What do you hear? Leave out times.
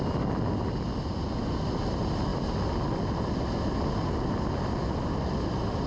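Steady rush of airflow and wind buffeting the microphone of a rigid-wing hang glider in flight, with a faint steady tone beneath it.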